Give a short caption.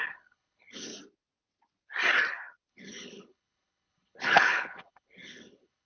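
A woman's forceful, rhythmic yoga kriya breathing.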